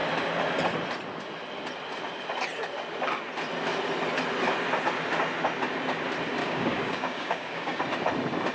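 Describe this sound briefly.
Passenger train coaches rolling past, their wheels clattering over rail joints and points.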